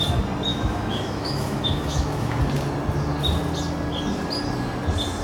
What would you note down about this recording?
karaoke, Birds singing, Group of elderly people singing, Traffic Sound, Zoom H4n +Rode NT4